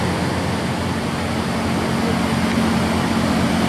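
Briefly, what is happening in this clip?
Diesel-hauled passenger train under way: a steady rush and rumble of running noise with a constant engine hum.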